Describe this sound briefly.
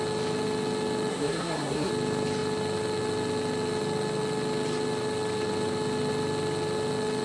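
Room tone of a silent hall: a steady electrical hum with faint hiss.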